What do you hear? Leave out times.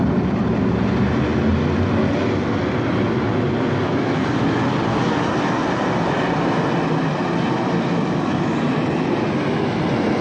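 A field of dirt-track race cars circling the oval, many engines running loud and steady at once.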